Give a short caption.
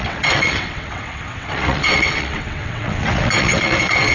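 Diesel engines of demolition excavators running.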